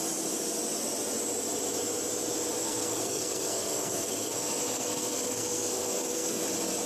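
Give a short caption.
Spray-foam insulation equipment running: a steady machine hum under a strong hiss of air.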